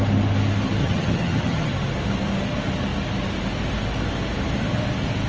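Steady low hum with a constant background hiss, typical of room machinery such as an air conditioner.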